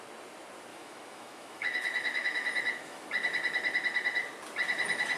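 Taipei Metro door-closing warning buzzer: three bursts of rapid high beeping, about ten beeps a second, each about a second long with short pauses between. It signals that the platform screen doors and train doors are shutting.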